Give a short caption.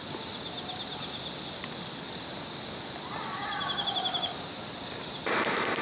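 Outdoor ambience: a steady high chirring of autumn insects, with a few short bird chirps and trills and scattered light clicks.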